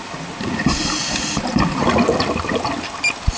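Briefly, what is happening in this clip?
Scuba diver breathing through a regulator underwater. About five breaths, each a short hiss of inhalation through the demand valve, with the low bubbling rumble of exhaled air between them.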